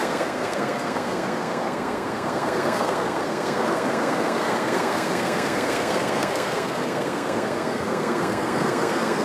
Rue Arlette Davids, Wissant, France - Wissant (Pas-de-Calais - côte d'Opale)
Wissant (Pas-de-Calais - côte d'Opale)
Belle journée ensoleillée
C'est marée descendante. La mer joue encore entre les rochers et les galets
ZOOM F3 + Neumann KM 184